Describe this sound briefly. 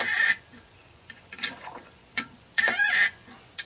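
Wrench clicking in irregular runs as it turns the centre screw of a puller bolted to an Evinrude 9.9 lower unit, slowly drawing a stuck part out of the gearcase, with a few louder metallic clacks between the runs.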